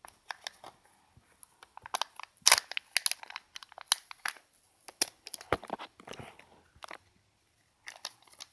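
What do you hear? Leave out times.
Foil wrapper of a Kinder Surprise egg crinkling and tearing as it is peeled off by hand, in irregular crackling bursts with a few sharper snaps.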